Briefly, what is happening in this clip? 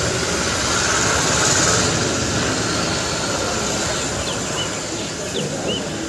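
Steady outdoor background hiss.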